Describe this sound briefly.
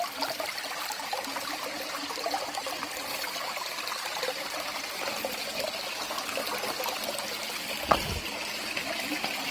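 Shallow forest stream trickling and splashing over rock ledges, a steady rush of water. A few short knocks stand out at intervals.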